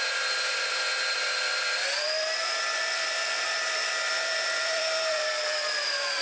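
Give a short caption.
Tarantula X6 (JJRC H16) quadcopter's small brushed motors spinning its four propellers with a steady high whine while the drone is held down.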